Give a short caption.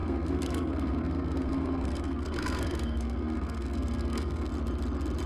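Motorcycle engine running steadily at low speed as the bike filters between lanes of queuing cars.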